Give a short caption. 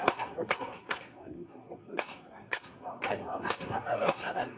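Hand hammer striking a red-hot steel blade on a steel anvil.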